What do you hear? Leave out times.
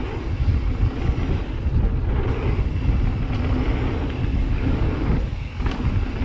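Mountain bike riding down a dirt flow trail, heard from an action camera on the bike or rider: wind on the microphone and tyre rumble, broken by frequent clicks and rattles from bumps.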